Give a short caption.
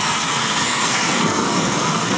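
HPI WR8 Flux 1/8 RC rally car driving hard: the brushless electric motor and drivetrain whine under throttle over loud tyre and road rumble, heard from a phone mounted on the chassis.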